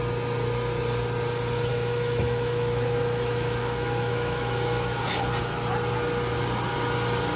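Steady electrical appliance hum with a constant pitch, with one short sharp click about five seconds in.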